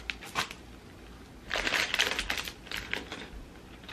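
Clear plastic bag crinkling as hands rummage in it among small plastic pieces, in a few bursts, the longest about two seconds in.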